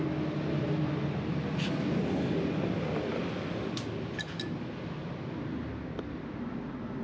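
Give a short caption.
A steady low mechanical hum and rumble, with a few light clicks and taps scattered through it.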